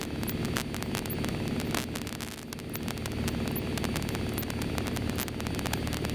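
Cessna's single piston engine droning steadily with airflow noise, heard faintly from inside the cabin under a hiss of static with small crackles.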